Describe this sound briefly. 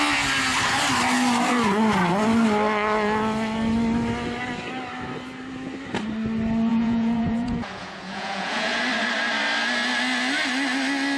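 Rally-prepared Peugeot 106 S16 1.6-litre 16-valve four-cylinder engines running hard at high revs, rising and falling through gear changes as the cars drive past. The sound jumps abruptly from one car to another several times.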